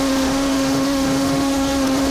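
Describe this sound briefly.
FPV quadcopter's electric motors and propellers, picked up by its onboard camera: a loud, steady buzzing whine whose pitch rises slightly a few times as throttle is added.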